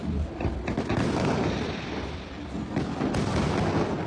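Aerial fireworks shells bursting in rapid succession, with a cluster of sharp bangs about a second in and another about three seconds in, over a continuous rumble of further bursts.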